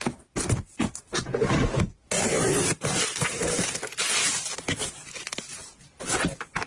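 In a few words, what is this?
boxes and drawers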